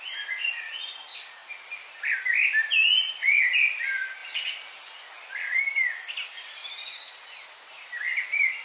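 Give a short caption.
Many small birds chirping, with short, overlapping chirps that come and go throughout, over a steady high hiss.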